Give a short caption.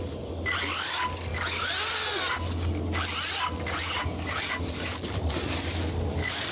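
Electric drive motor of an RC rock bouncer whining in repeated bursts of throttle.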